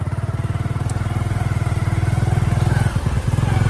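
Motorcycle engine running steadily under way, heard from the rider's seat, with a rapid, even firing pulse.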